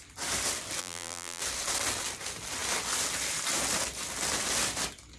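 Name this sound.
clothing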